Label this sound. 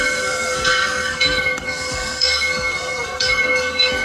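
temple bell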